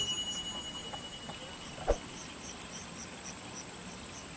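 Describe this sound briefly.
Insects chirring: a loud, steady, high-pitched trill made of rapid pulses, with a few short clicks.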